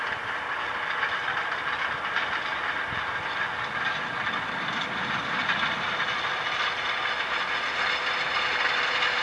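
Case Puma 210 tractor pulling a Kuhn seed drill across a field, its six-cylinder diesel engine and the drill running in a steady mechanical noise with a faint constant hum.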